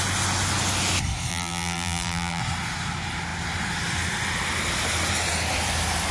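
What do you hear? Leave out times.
Steady rumble of an aircraft passing overhead, with a slowly wavering whoosh.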